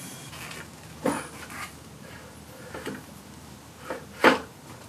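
About half a dozen short knocks and clunks from the Ex-Cell-O 602 mill's gearbox housing being handled and lifted off the milling head, the loudest about three-quarters of the way through.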